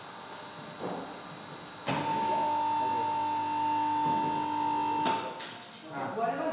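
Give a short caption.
Small three-phase induction motor switched on with a click and running with a steady electric hum and whine.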